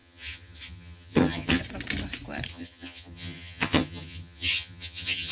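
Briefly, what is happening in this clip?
A small nail dusting brush swept quickly over a freshly filed gel nail to clear off the filing dust, in a run of short brushing strokes.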